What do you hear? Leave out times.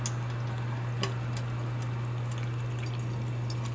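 Thin stream of water from a kitchen faucet trickling into a stainless steel sink, with scattered small drip ticks, over a steady low hum.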